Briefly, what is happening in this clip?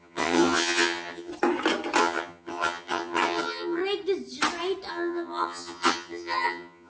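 A boy talking indistinctly, broken by several sharp clicks and knocks of plastic as the laser printer's paper input tray and its guides are handled.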